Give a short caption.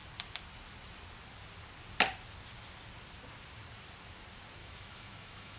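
Light clicks of a plastic spoon against a plastic cup of paint.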